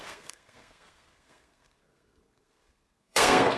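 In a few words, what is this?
rifle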